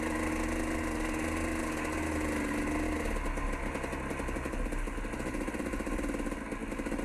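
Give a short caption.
Dirt bike engine running as the bike is ridden along a trail, its pitch shifting with throttle and speed.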